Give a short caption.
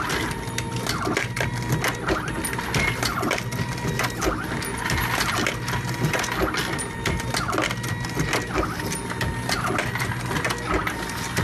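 AmmoBot MK1 automated reloading press running 9mm Luger.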